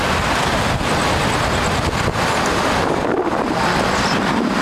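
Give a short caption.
Wind buffeting the microphone over the rumble of road and traffic noise from a moving car.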